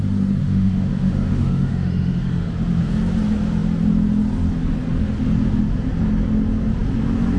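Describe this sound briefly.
Street traffic on a wet road: car and motorbike engines running close by, their pitch shifting as they move, over a steady hiss of rain.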